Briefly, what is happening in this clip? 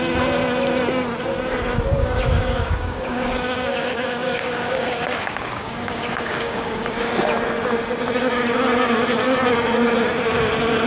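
Flying insects buzzing around flowering rhubarb.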